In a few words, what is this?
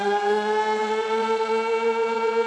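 tornado siren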